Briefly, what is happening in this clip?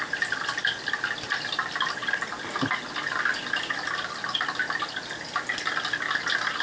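Steady trickling and splashing of aquarium water: a dense, unbroken crackle of many small splashes.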